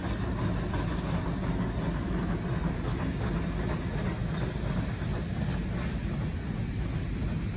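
Diesel freight locomotive running as it rolls past at close range, a steady loud low rumble, with a covered hopper car coming by behind it near the end.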